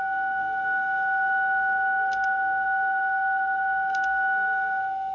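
DTMF dual tone from a Baofeng handheld transceiver: two steady pure tones sounding together, held as a test signal while its FM deviation is measured. The higher tone fades out shortly before the end and the lower one carries on, with two faint clicks partway through.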